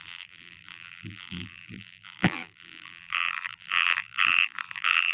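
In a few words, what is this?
frog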